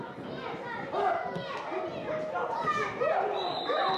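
Several voices shouting and calling out across an open football pitch during an attack on goal. A high, steady whistle tone starts near the end.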